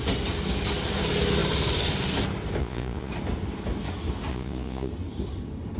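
Tokyu 8610-8510 electric commuter train running past at close range, its wheels clicking over the rail joints under a loud hiss of wheels and running gear. The hiss drops off sharply about two and a half seconds in as the train draws away, leaving fainter wheel clicks.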